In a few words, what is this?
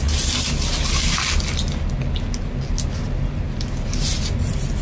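paper wrapper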